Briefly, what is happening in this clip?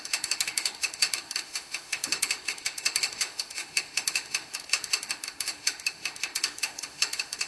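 Syrian hamster drinking from a cage water bottle.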